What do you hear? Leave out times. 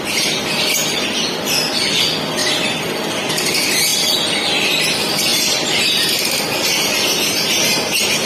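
A flock of Fischer's lovebirds chirping and chattering, many high calls overlapping.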